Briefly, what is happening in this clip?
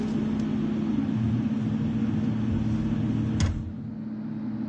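TIG welding arc fusing the seams of a stacked steel billet without filler, a steady buzzing hiss over a low hum.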